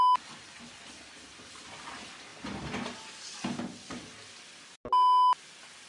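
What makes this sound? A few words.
bleep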